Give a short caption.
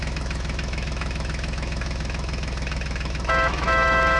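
Tractor engine idling steadily.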